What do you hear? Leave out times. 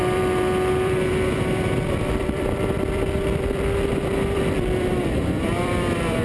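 Suzuki GSX-R sportbike's inline-four engine heard on board at track speed over a steady rush of wind.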